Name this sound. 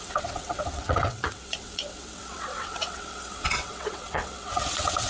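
frying garlic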